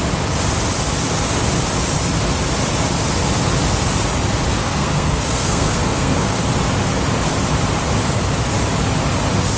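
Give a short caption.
Steady hiss of air spray guns painting car body panels in a spray booth.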